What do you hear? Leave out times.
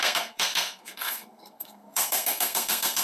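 Angle grinder with a cutting disc sawing through floor screed, a loud steady whine.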